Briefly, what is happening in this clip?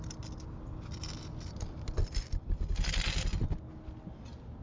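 A flat steel finishing tool scraping along a fresh caulk bead in the joint between brick and concrete, in a series of short strokes.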